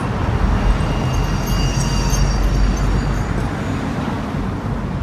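City street traffic: a steady rumble and hiss of passing cars.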